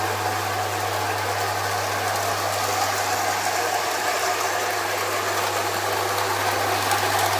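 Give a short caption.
Electric O gauge tinplate model train, two Britannia locomotives double-heading, running on three-rail metal track: a steady rattling rumble of motors and wheels with a constant low hum.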